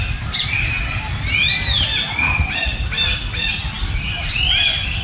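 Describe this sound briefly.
Several birds chirping and calling at once: many short whistled notes that sweep up and down, mixed with rapid repeated notes, over a low steady rumble.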